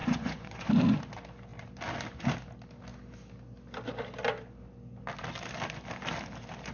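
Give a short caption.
Handling sounds of cleaned blue crabs being packed into plastic freezer bags: crinkling plastic with scattered sharp clicks and knocks.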